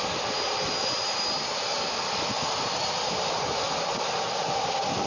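Boeing 737 jet engines whining steadily at low power as the airliner taxis past.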